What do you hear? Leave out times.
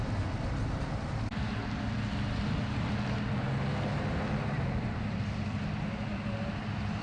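Tractor engines running steadily as the machines drive across a hay field: a continuous engine drone.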